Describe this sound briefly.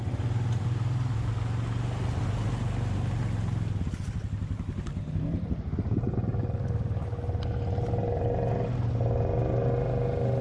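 ATV engine running as it is ridden, steady for most of the stretch.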